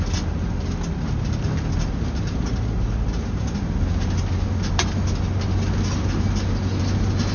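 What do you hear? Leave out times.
Car engine and road noise heard inside the cabin while driving in town.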